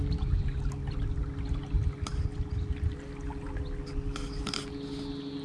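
Canoe under way on an electric trolling motor: a steady low motor hum with water lapping and splashing against the hull.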